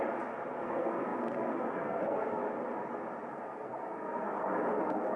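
Jet noise from the Red Arrows' formation of BAE Hawk trainer jets passing overhead in a looping display: a steady, rushing roar that cuts off suddenly near the end.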